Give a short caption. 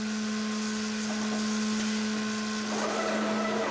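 Accu-Systems OHV CNC boring, routing and doweling machine running on a wooden panel.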